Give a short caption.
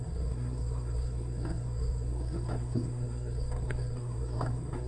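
Insects singing steadily, crickets or similar: a continuous high trill with a regular pulsing chirp just below it, over a low steady hum.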